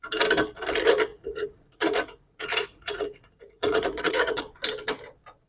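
Steel C-clamp being screwed down by hand to fasten a metal drill press vise to the drill press table: a string of short metallic scrapes and clicks from the turning screw and its handle. They stop about five seconds in.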